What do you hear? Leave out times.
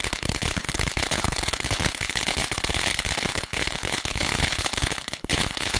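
Ground firework fountain burning, its jet of sparks giving a dense, continuous crackling and hissing from crackling stars.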